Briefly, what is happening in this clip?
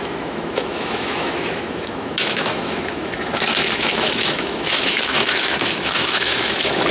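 Plastic shrink-wrap being torn and pulled off a board-game box, crinkling and crackling. After a quieter start with a single click.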